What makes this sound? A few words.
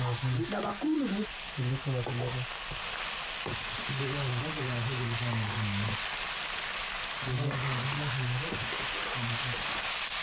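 frying food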